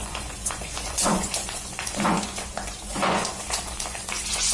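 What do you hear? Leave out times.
Panipuri discs sizzling in hot oil in a metal kadai as they puff up into hollow balls.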